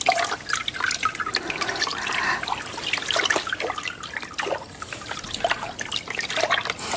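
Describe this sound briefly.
Water splashing and dripping in small irregular splashes off a soaked person.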